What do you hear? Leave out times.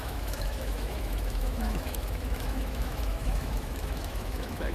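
Water pouring from a street fountain's spouts into its basin, a steady splashing, with people's voices murmuring and low wind or handling rumble on the microphone.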